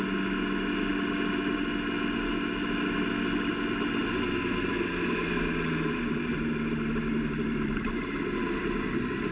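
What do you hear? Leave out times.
Sport motorcycle's engine running at a steady pitch while riding at road speed, with rushing wind noise.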